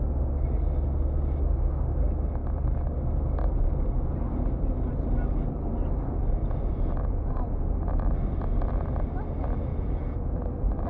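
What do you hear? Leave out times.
Car cabin noise while driving at speed: a steady low engine and tyre rumble from the road.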